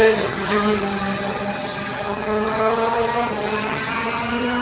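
Maxter KZ 125 cc two-stroke shifter-kart engine running at speed around the circuit. Its steady engine note dips in pitch about half a second in, then rises gradually.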